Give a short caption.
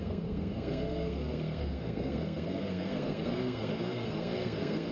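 Turbocharged VW Beetle drag car's engine running at idle, heard from inside the caged cockpit.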